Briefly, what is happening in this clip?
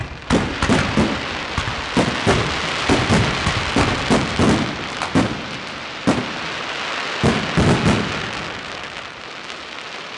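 Fireworks going off.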